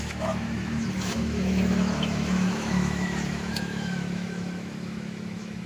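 A low engine hum that swells about one and a half seconds in and slowly fades, with a few light clinks of a metal spatula against a steel wok.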